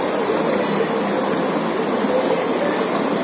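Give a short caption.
Shallow stream rushing steadily over rocks close to the microphone, with a faint wavering hum underneath.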